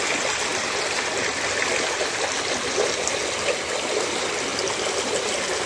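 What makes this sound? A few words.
stream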